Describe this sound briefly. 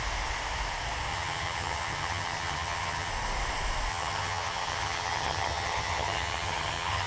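Steady air hiss of a gravity-feed paint spray gun laying down a coat of paint.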